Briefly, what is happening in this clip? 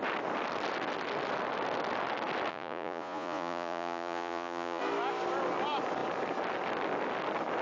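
Riverboat engine running under way, its pitch rising and falling several times as the throttle is worked, over a steady rush of water and wind.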